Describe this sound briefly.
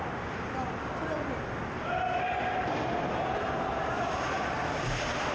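Indoor ice hockey arena during a youth game: distant voices of players and spectators calling out over a steady echoing rink hum.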